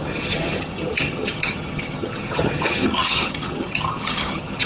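Eating sounds: a fork clicking and scraping against a ceramic plate in a few sharp ticks, one pair about a second in and a cluster around three seconds, with soft chewing between.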